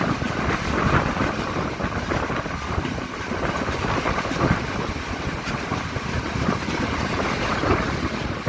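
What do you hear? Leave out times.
Passenger train running along the track: steady rumble with irregular clatter of wheels on rails, and wind buffeting the microphone.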